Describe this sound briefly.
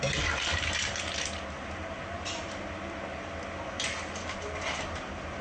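Metal tongs and a skimmer ladle clinking and scraping against a nonstick pan and a serving plate in irregular bursts of clatter as cooked seafood is lifted out of its sauce, over a steady background hum.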